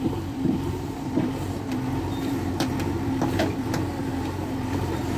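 JCB 3DX backhoe loader's diesel engine running steadily while it works its backhoe arm, with several sharp knocks.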